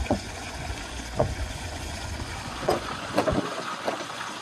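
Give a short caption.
Scattered taps and knocks from a rolling pin, a board and a fluted metal pie tin handled on a wooden table as pie dough is rolled out and pressed into the tin.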